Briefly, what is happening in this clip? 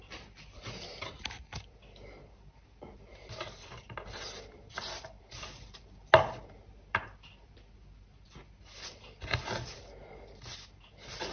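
Kitchen knife chopping a pile of fresh mint leaves on a wooden cutting board.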